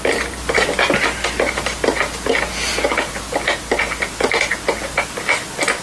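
Irregular light clicks, taps and scrapes of cardboard and plastic as hands work a camera and its plastic mount out of a tight cardboard box.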